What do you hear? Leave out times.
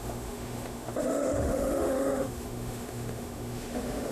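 Ragamuffin cat purring steadily while being petted.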